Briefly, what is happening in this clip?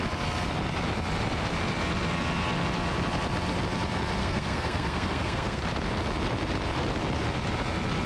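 Heavy wind rush over the microphone of a sport motorcycle at high speed, with the bike's single-cylinder engine running under throttle beneath it, its pitch slowly rising at times.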